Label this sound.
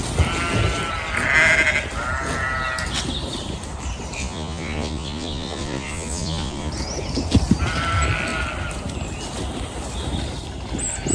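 sheep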